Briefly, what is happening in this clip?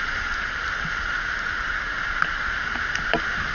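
Steady rush of heavy rain and running floodwater.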